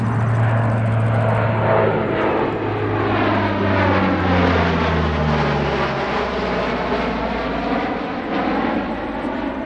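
Lockheed C-130 Hercules flying a low pass, its four turboprop engines and propellers giving a loud, steady drone. The low propeller tone drops in pitch as the aircraft passes close by about halfway through, then the sound eases off as it heads away.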